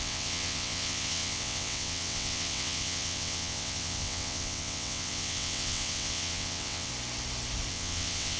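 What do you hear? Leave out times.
Hot-air rework station blowing a steady hiss of hot air onto a circuit board, with a steady low hum under it, to melt the solder on surface-mount parts.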